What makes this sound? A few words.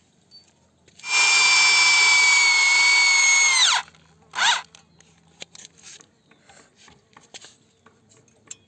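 power drill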